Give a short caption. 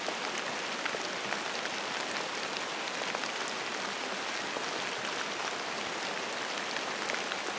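Steady rain falling, a constant hiss with many small drop ticks.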